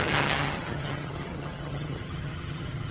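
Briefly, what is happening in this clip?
Road traffic noise.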